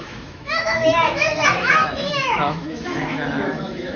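Young children's high-pitched voices, talking and exclaiming excitedly, loudest from about one to three seconds in.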